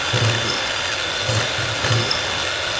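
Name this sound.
milling machine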